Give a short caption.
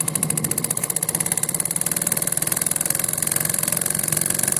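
Small brass two-cylinder boxer model steam engine with a rotary disc valve running steadily on compressed air: a rapid, even run of exhaust beats with a strong hiss of escaping air.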